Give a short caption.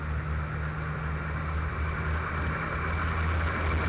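Diesel railcar getting under way and approaching: a steady, low engine drone that grows louder.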